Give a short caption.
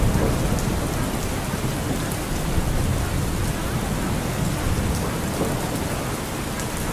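Recorded thunderstorm.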